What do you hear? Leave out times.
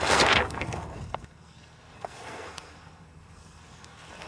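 Wind rushing over the microphone.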